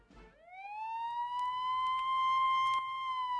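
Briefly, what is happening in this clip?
Police siren.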